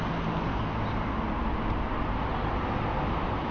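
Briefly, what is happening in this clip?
Steady background road-traffic noise.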